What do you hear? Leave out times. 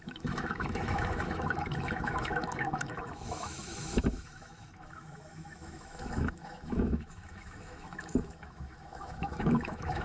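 Underwater scuba sound.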